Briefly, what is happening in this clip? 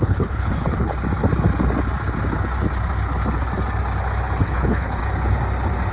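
International 4900 truck's diesel engine idling steadily, with scattered knocks and rustles over it.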